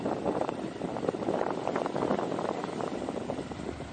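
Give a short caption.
Motorcycle engine running as the bike rolls slowly along, rising and falling in loudness.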